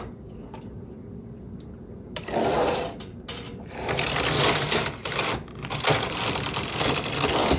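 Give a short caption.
Singer 328 Memo-Matic knitting machine carriage pushed across the needle bed, knitting a punchcard-patterned row.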